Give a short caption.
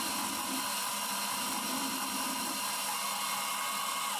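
CNC router spindle with an engraving bit running and cutting into a brass ring.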